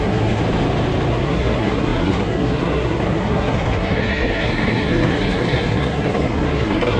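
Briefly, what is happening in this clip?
Sodi racing kart's single-cylinder engine at full racing pace, heard close from the driver's seat, its pitch rising along the straights and falling back through the corners.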